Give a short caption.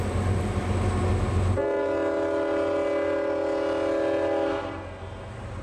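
An approaching freight train's steady roar and rumble.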